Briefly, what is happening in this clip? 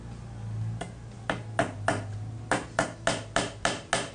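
Pin hammer driving a pin into a pine batten: a few spaced taps.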